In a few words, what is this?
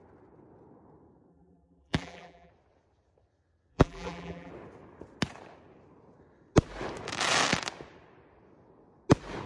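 firework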